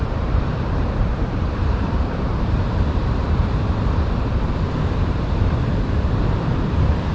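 Fraser River's white water rushing over Overlander Falls: a steady, even rush that holds at one level.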